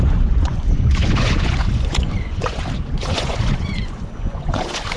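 Wind rumbling on the microphone, with three bursts of water splashing as a hooked flounder (fluke) thrashes at the surface beside the kayak.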